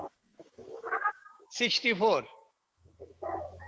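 A short vocal sound that rises and falls in pitch about two seconds in, after fainter ones near the start, then a steady low hum from about three seconds in.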